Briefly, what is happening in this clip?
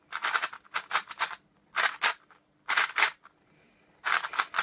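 Plastic stickerless 3x3 speedcube being turned fast: bursts of rapid clicking layer turns with short pauses between them, and a few duller knocks just after the densest burst.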